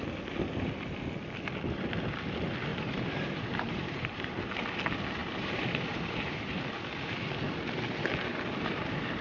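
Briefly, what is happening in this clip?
Steady rushing of wind buffeting the microphone.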